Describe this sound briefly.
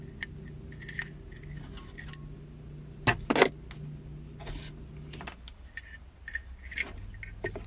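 Metal multimeter test probes clicking and scraping against the contacts and metal shell of a car cigarette lighter socket.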